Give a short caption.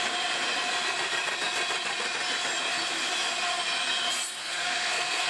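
Coal cars of a long freight train rolling past at speed: steady rush and clatter of steel wheels on rail.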